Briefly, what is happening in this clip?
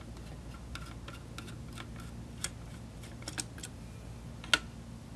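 Screwdriver loosening the four spring-loaded screws of a CPU heatsink: a string of small, irregular metallic clicks and ticks.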